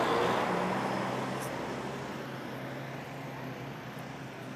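A heavy tractor-trailer drives close past, its engine and tyre noise fading steadily as it moves away.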